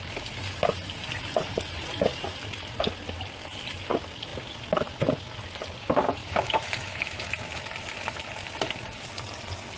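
Egg-and-cornflour-coated chicken pieces shallow-frying in hot oil in a pan: a steady sizzle with scattered sharp pops and crackles of spitting oil.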